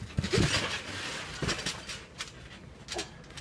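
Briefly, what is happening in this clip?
Children's bodies landing and bouncing on a trampoline mat during rough play.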